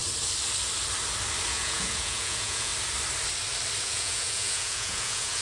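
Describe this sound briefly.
Beef burger patties sizzling on a flat-top griddle.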